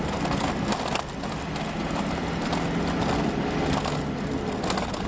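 A car running on the road: a steady low engine hum under a dense rushing of road and wind noise, with a few brief knocks.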